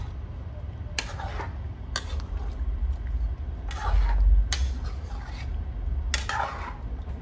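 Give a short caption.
Metal spoon clinking and scraping against a metal pan while a thick beef stew is stirred.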